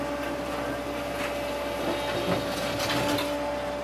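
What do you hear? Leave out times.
Excavator engine and hydraulics running steadily as the bucket digs and scrapes through soft, sandy topsoil.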